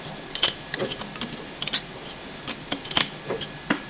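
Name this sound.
metal tools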